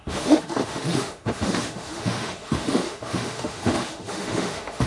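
A small white dog snuffling and breathing close to the microphone, its nose down at the cups, while paper cups slide and tap on the board.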